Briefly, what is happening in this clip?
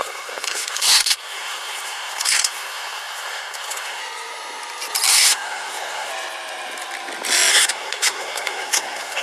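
Cordless drill-driver running in a string of short bursts as it drives the cowling bolts back into an outboard motor's lower cowling, with clicks and knocks of the panel being handled in between.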